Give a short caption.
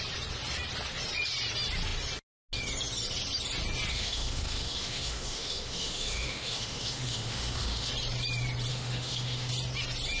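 Zebra finches calling in a cage: a busy chatter of short chirps.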